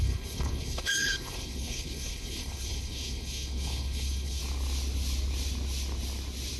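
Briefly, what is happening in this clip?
Kittens mewing.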